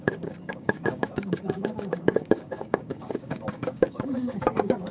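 Metal spoon scraping and clinking against a stainless steel mixing bowl while thick cake batter is spooned out, a quick irregular run of sharp clicks, several a second.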